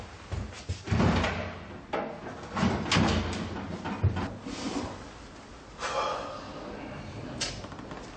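Cabinet doors and drawers being opened and shut by hand, with irregular knocks and rustling from rummaging through the furniture.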